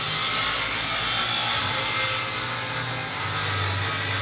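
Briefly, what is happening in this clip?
Handheld circular saw cutting through phenolic-faced plywood, a steady high-pitched whine under load.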